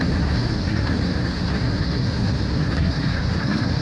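HO scale model coal hopper train rolling along the track: a steady, quiet running noise with a few faint clicks.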